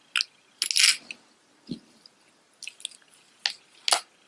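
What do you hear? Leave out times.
Scattered light clicks and clinks of jewelry being handled and set down on a cloth-covered table.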